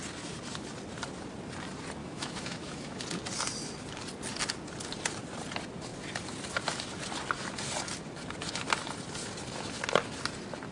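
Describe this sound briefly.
Sheets of paper-bag and dyed paper rustling and crinkling as they are handled and laid on top of one another, with irregular soft crackles and clicks.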